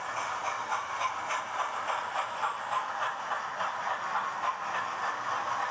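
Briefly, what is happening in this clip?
Model trains running on a model railway layout: a steady whirr and rattle of the locomotive motors and wheels on the track, with a regular clicking.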